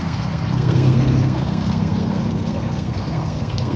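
Water trickling and pouring steadily as it flows through a small pump-fed aquaponic system's grow pipes. A low hum swells up and fades in the middle.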